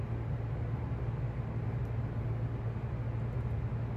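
Steady low hum with an even hiss, constant throughout: workshop background noise from a running machine or fan, with no distinct sounds of the tape being cut.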